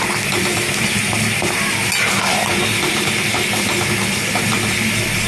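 A flat spatula stirring thick prawn gravy as it simmers in a pan with a soft sizzle, with a few light scrapes and taps of the spatula against the pan. A low steady hum sits underneath.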